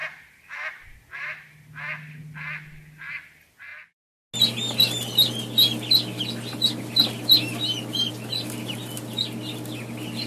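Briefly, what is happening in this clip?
Ducks calling. First comes a rough, noisy stretch.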